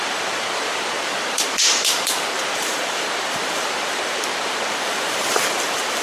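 Steady rushing of a rain-swollen mountain creek, flowing hard. A little after one and a half seconds in, four sharp clicks in quick succession come from rigging a hammock at a tree, with one fainter click near the end.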